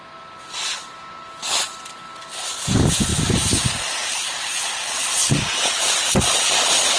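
Gas duster (canned compressed air) held upside down and spraying, so it shoots out liquid, freezing propellant: two short hisses, then one long hiss of about five seconds that cuts off near the end. A few knocks and a sharp click come partway through.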